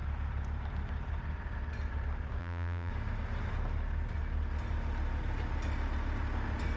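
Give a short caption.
Diesel semi truck running steadily at low speed as it pulls a lowboy trailer past, with a strong low engine hum.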